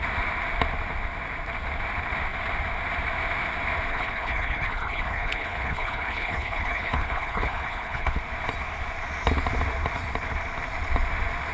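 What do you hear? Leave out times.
Steady rushing wind and tyre noise from a road bike rolling along a paved path, heard from a handlebar-mounted camera, with uneven low rumbles of wind buffeting the microphone.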